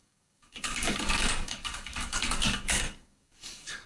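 Typing on a computer keyboard: a short, irregular run of keystrokes that starts under a second in and lasts about two seconds.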